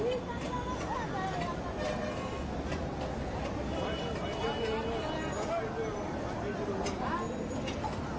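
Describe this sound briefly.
Busy outdoor market background: a steady rumble of road traffic with distant voices talking. Faint clicks and scrapes come from fish scales being scraped against a fixed curved bonti blade.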